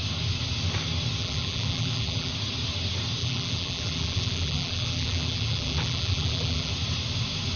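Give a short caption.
Steady hissing noise with a low hum beneath it and a few faint clicks.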